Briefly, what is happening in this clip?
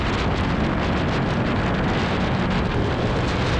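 Steady rush of wind and road noise on a sportbike's onboard camera while riding at speed, with the engine running underneath.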